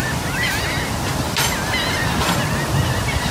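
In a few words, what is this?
bird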